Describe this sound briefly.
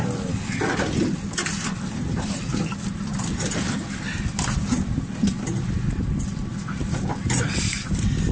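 Nylon fishing net being handled and cut by hand in a small boat: rustling with many small clicks and ticks.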